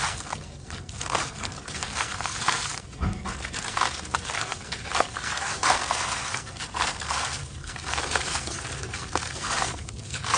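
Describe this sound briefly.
Gritty concrete chunks crumbled by hand, the loose grit and sand trickling and pouring into a tub of water, in repeated bursts with short pauses between handfuls.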